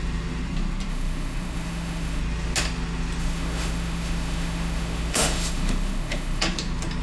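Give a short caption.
A handful of short, sharp clicks and taps from hands working on the tilt-trim motor's wiring and fasteners.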